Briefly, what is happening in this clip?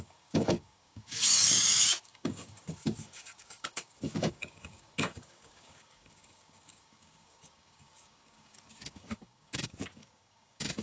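Wooden parts and an MDF jig being knocked and shuffled on a wooden workbench.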